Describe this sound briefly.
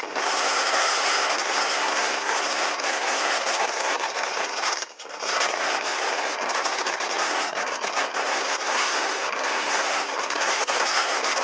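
Heavy, crackling wind noise on a helmet-mounted camera microphone from riding a motorcycle at highway speed, with no clear engine note through it. It dips out briefly a few times.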